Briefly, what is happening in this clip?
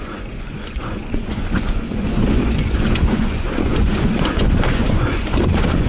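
Mountain bike riding fast down a dirt singletrack: tyres rolling and crunching over dirt and roots, with frequent sharp knocks and rattles from the bike over bumps.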